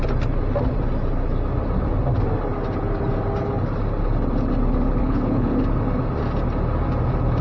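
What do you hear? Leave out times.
1987 Dodge Raider's 2.6-liter carbureted four-cylinder engine running steadily, heard from inside the cab as the truck moves through snow.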